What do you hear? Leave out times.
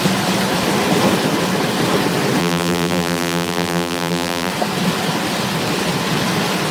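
Heavy rain on a car driving on a wet highway, heard from inside the cabin.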